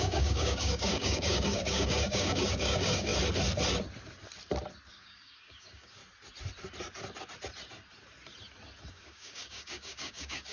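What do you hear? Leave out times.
The rusted steel blade of a pair of grass shears is being scrubbed by hand against a wooden board to take off the rust. It starts with light, quick sandpaper strokes.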